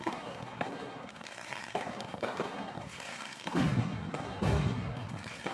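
Fireworks going off in quick succession: a dense string of bangs and crackles from bursting shells, with two heavy booms about three and a half and four and a half seconds in as the loudest reports.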